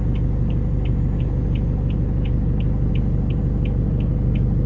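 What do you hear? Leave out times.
Steady low hum of an idling vehicle engine.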